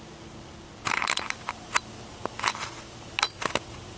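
Irregular sharp clicks and taps: a quick rattling cluster about a second in, then several single clicks, over a faint steady hum.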